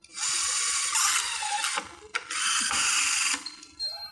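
HELICOIL E-PSG 256 electric installation screwdriver running twice with a high, whirring gear noise: about a second and a half driving a HELICOIL thread insert into a tapped hole in aluminium, a short pause, then about a second more as the second step of the cycle finishes. A sharp click sounds partway through the second run.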